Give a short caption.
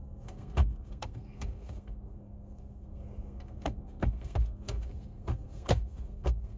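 Irregular plastic clicks and knocks of a Jeep Wrangler's dash trim bezel being pressed and snapped back into place by hand, over a steady low hum.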